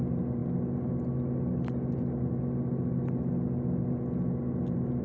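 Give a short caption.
MAZ-251 intercity coach cruising, heard from inside the cabin.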